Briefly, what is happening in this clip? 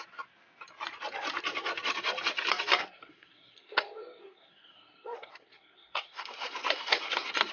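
Raw papaya being grated by hand: quick, even rasping strokes in three runs, with short pauses between them.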